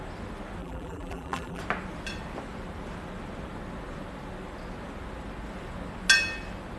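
Paintbrush knocking against a ceramic plate used as a palette: a few faint clicks, then near the end one sharp clink that rings briefly.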